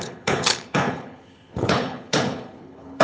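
Steel garage door bracket clanking as it is handled and its sliding part worked out: about eight irregular sharp metallic knocks.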